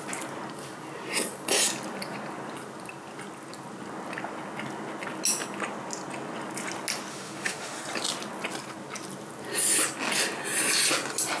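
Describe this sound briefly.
Close-miked eating: chopsticks clicking against bowls and plates, chewing and wet mouth sounds, in short scattered bursts.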